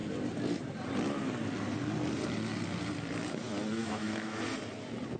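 Motocross engines racing on the track, a solo bike and a sidecar outfit among them, their pitch rising and falling as they work the throttle.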